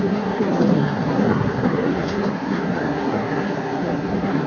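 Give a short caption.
Passenger train heard from on board while running along the track: a steady rumble of wheels on rail, with a few faint clicks.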